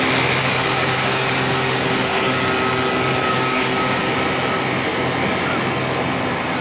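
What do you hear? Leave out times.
Steady boat engine drone with a low hum and a faint higher whine over an even hiss.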